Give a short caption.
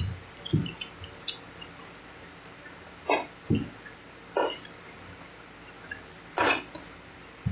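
A white plastic spatula stirring chicken pieces through thick batter in a stainless steel bowl: faint, irregular wet squelches and light clicks as the spatula knocks the bowl, about a dozen in all.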